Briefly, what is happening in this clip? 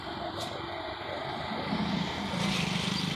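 Road traffic on a city flyover, heard from a moving bicycle: a steady hum of engines and tyres.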